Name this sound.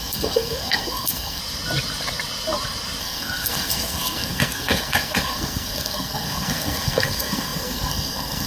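clicks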